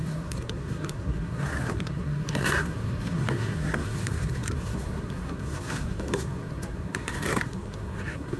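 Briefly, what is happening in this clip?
Utility knife slicing packing tape on a cardboard parcel, with a run of sharp clicks, scrapes and tearing as tape and cardboard flaps are cut and pulled open, over a steady low hum.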